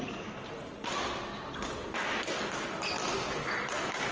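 Badminton rally: sharp racket-on-shuttlecock hits about once a second, echoing in a large sports hall, with dull thumps of feet on the court floor.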